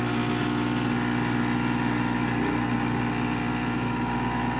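Gaggia Classic espresso machine's vibratory pump switching on with a click and buzzing steadily against a blind backflush basket fitted with a pressure gauge, building up brew pressure.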